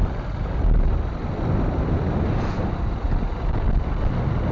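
Wind buffeting on the microphone of a camera riding on a moving motorcycle, a loud steady low rumble, with road and vehicle noise under it.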